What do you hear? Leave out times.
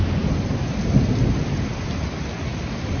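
Heavy thunderstorm rain falling steadily on the road and surfaces.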